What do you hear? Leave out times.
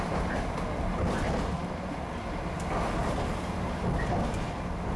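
Running noise of an RA2 diesel railbus heard from inside: a steady engine drone under the rumble and irregular knocks of the wheels on the rails.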